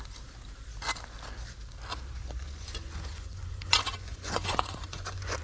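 Hand digging in dirt and rubble: scraping and crunching with a few sharp clicks of a tool or glass knocking, over a low steady rumble.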